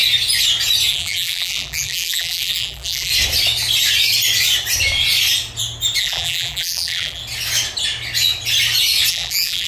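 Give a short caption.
Lovebirds chattering without pause, a dense stream of rapid, shrill chirps and squawks.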